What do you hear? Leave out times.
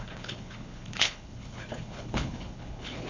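Scattered light clicks, taps and rustles of small objects being handled, over a low steady hum.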